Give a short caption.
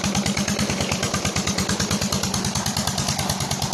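Single-cylinder Peter diesel engine running steadily with an even firing beat while driving a water pump, its fuel injector nozzle plunger newly replaced.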